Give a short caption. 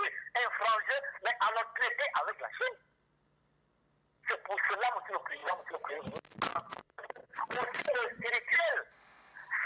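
Speech over a telephone line: a caller's voice, thin and narrow in tone, talking in runs of phrases with short pauses between them.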